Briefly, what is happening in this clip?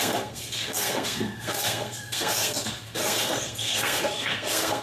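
Hand tools working on metal parts in a car's engine bay.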